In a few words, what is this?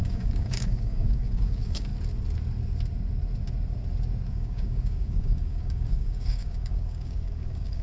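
car engine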